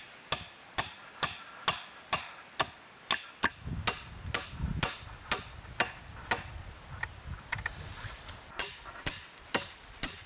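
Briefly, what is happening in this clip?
Hand saw cutting through a wooden branch in fast back-and-forth strokes, in two loud spells with a pause between.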